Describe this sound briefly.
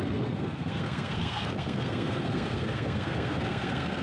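Motorcycle running steadily at riding speed, with wind rushing over the microphone.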